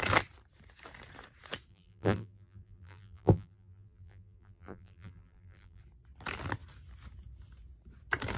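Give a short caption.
A deck of affirmation cards being shuffled by hand. Several short bursts of shuffling come with sharp taps between them.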